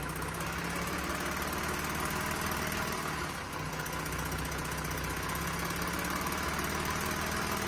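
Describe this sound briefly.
Lorain cable shovel's engine running, its speed rising and falling slowly again and again as the throttle linkage at the injection pump is worked by hand.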